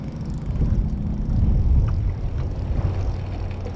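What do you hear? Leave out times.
Wind rumbling and gusting on the microphone over a low motor hum, whose pitch shifts slightly now and then.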